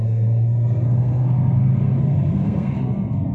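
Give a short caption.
Maruti Suzuki Swift Dzire engine running on CNG through a sequential kit, heard from inside the cabin while the car accelerates.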